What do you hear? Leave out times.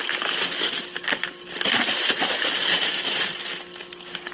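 Thin clear plastic packing bag crinkling and rustling as it is handled and pulled about.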